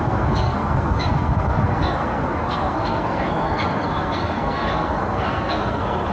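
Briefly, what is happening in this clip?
Male great spotted woodpecker calling incessantly.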